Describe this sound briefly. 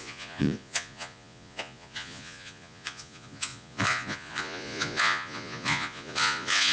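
Plastic clicks, snaps and scraping as an Imperial TV remote control is taken apart by hand, its plastic casing, face plate, rubber keypad and circuit board handled and lifted apart.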